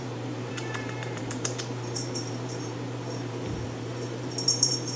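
Steady low room hum with a few soft clicks and ticks, and a faint, short chirp from a RagaMuffin kitten about a second in.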